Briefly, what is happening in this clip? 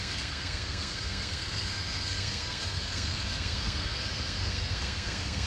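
Slow-moving freight train cars rolling past: a steady rumble of steel wheels on rail.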